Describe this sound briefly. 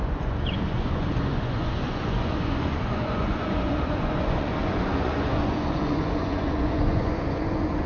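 Wind rushing over the microphone of a camera on a moving bicycle, with road traffic underneath.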